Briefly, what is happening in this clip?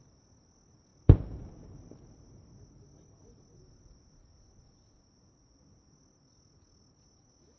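Aerial firework shells of a starmine barrage bursting in rapid, irregular succession.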